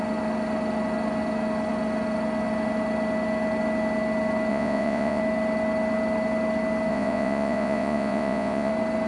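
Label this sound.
washing machine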